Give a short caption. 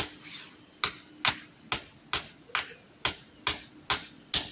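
Hammer driving nails into a wooden post.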